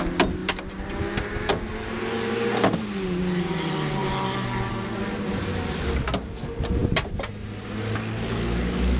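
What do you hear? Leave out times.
Formula Monza single-seater race cars passing at speed with their small engines revving hard, the pitch dropping sharply as each car goes by, several times.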